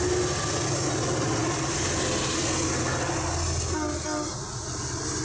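Freight train led by three EMD diesel-electric locomotives (a GP39-3, a GP50 and a GP39-2) passing, its engines making a steady low drone, with the freight cars rolling along the rails behind them.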